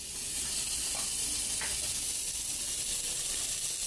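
Rice sizzling as it fries in fat in a pot, a steady hiss, at the stage where it is toasted before the water goes in. Two faint light ticks come about one and two seconds in.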